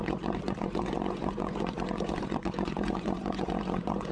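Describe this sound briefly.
Yamaha-built Mariner 8 hp two-stroke outboard motor running steadily on its stand, with no change in speed, after its first start from long storage.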